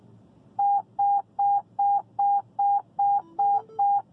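Fire radio alert tone: nine short beeps of one steady pitch, about two and a half a second, with a lower second tone briefly joining under the last few. It sounds over the dispatch channel just before a broadcast to all units.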